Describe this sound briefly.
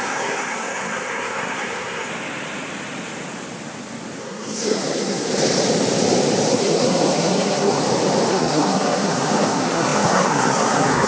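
Ocean surf breaking and washing up a sandy beach: a steady rush of water that swells, eases off.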